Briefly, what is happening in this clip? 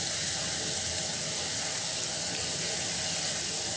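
Lentil-batter Mysore vadas deep-frying in hot oil in a pan: a steady sizzle, with a few faint ticks as a spatula turns them.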